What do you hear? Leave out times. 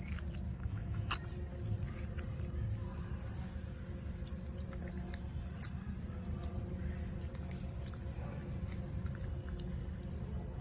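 Forest ambience: a steady high-pitched insect drone, with scattered bird chirps over a low rumble.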